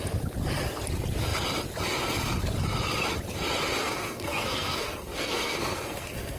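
A kayaker's hard, panicked breathing, about one loud breath a second, over the wash of water and wind around a kayak at sea.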